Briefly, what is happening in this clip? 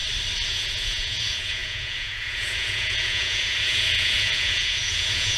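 Skis sliding and scraping over packed snow on a downhill run: a steady, loud hiss, with wind buffeting the camera's microphone underneath.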